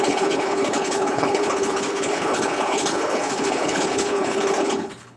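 Small nitro RC engine running at a steady buzz, then cut off abruptly about five seconds in by the newly fitted kill switch.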